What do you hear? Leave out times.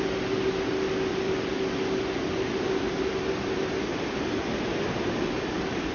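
R62A subway train standing at the platform.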